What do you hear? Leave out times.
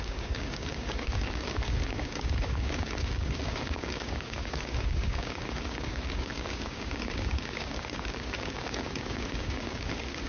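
Rain falling on a pond's surface and the waterside weeds: a steady patter of many small drops.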